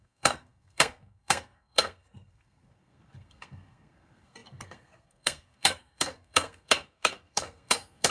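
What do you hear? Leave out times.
Hand hammer striking red-hot steel on a small anvil, clanging as the hot taper of a hatchet blank is forged.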